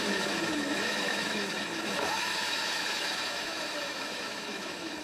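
48-volt brushed DC motor of an electric motorbike running under throttle, its whine rising and falling in pitch as the throttle is worked. It winds down gradually over the last couple of seconds.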